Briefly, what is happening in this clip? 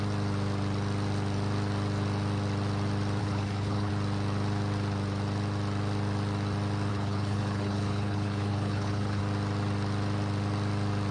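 Briggs & Stratton overhead-valve ReadyStart lawn mower engine running steadily at an unchanging speed, having started after its carburettor was cleaned following winter storage.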